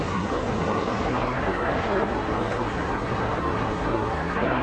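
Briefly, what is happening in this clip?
Steady rush and buffeting of wind on the action cameras' built-in microphones as an electric enduro bike is ridden at speed on a paved road.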